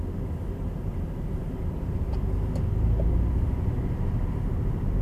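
Steady low road and engine rumble of a car driving slowly, heard from inside the cabin, swelling a little about three seconds in, with two faint ticks near the middle.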